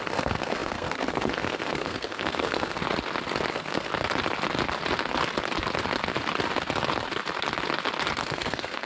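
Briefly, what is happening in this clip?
Rain falling on the MSR Elixir 1 tent's fly sheet, heard from inside the tent.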